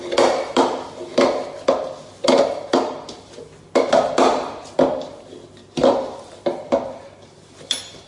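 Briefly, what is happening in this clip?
Naan dough being mixed and kneaded by hand in a mixing bowl.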